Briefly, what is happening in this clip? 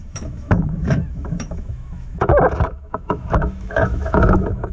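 Handling noise from reaching into a pickup's engine bay: a run of irregular knocks, clicks and rustling over a steady low hum.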